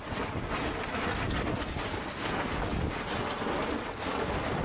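Wind buffeting the microphone on a small sailboat in a stiff breeze, a steady rumbling roar with irregular flaps and knocks from the J22's sails and rigging as the boat tacks.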